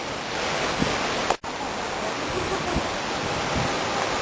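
Heavy thunderstorm rain pouring down in strong wind, a steady loud rush. The sound cuts out for an instant about one and a half seconds in.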